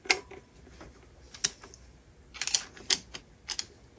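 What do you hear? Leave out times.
Irregular light metallic clicks and clinks of a cam chain and its sprocket being handled and slipped onto the camshaft of a Honda XR200 engine, coming in scattered clusters.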